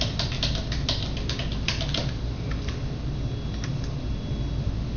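Computer keyboard typing: a quick run of keystrokes for about two seconds, then thinning to a few scattered clicks.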